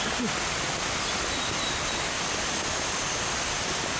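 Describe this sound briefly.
Steady, even rush of flowing water.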